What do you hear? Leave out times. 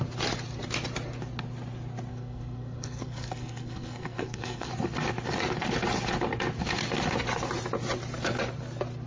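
Handling noise of a plastic power strip and its cable being turned over in the hands.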